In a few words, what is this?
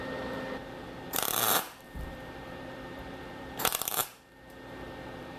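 MIG welder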